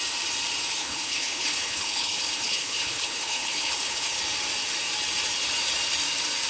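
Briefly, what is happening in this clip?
Vertical band sawmill blade cutting lengthwise through a teak log, a steady whirring hiss of saw and motor.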